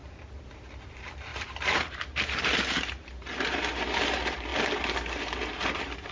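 Paper coffee filters and their plastic wrapper crinkling and rustling as filters are pulled from the pack and pressed into a plastic colander. The loudest crinkles come about two seconds in, followed by a longer stretch of softer rustling.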